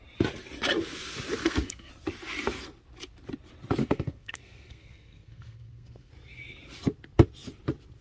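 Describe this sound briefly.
Handling noise from sneakers being picked up and turned over: rustling and scraping in two spells, with a few sharp knocks.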